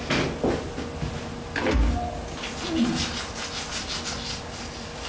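A few rustles and knocks, the loudest a low thump a little before the middle, then a manual toothbrush scrubbing teeth in quick, even strokes.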